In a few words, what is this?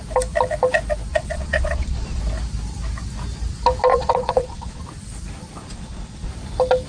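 animal bell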